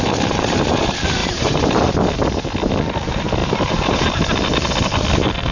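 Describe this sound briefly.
Wind buffeting the microphone, with the faint whine of a radio-controlled model boat's motor running at speed on the water.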